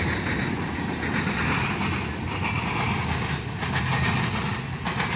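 Freight train cars rolling past on the rails: a steady rumble of wheels on track, with a few sharp clacks.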